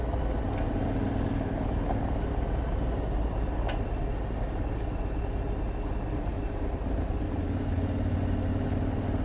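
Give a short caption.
Aprilia Tuareg 660's parallel-twin engine running as the bike is ridden, its pitch slowly rising and falling with the throttle over a steady rush of noise.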